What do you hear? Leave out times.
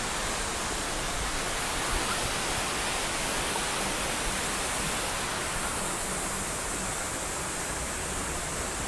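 Tall waterfall pouring into a rock pool: a steady, even rush of falling water.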